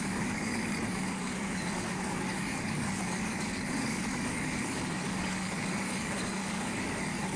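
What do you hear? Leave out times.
Passenger train running at speed, heard from an open window: a steady, loud rumble and rush of the carriages on the track.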